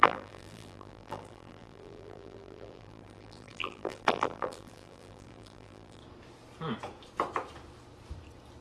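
A small drinking glass set down with a sharp knock on a wooden tabletop, followed by quiet sips, swallows and lip sounds, with a few lighter glass knocks against the table later on.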